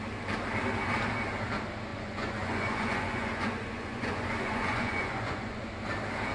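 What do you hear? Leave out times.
Océ Arizona 350 XT UV flatbed printer running, its print carriage sweeping back and forth over the bed.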